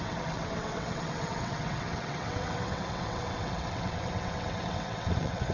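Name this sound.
tractor engine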